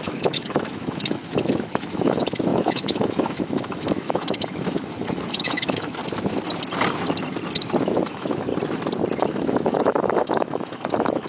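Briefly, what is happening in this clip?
Pony's hooves clip-clopping steadily on a dirt road as it pulls a horse cart.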